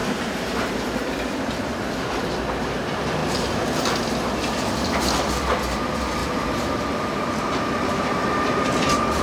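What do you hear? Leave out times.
Tatra T3-family trams running on street track: a steady rumble of steel wheels on rails.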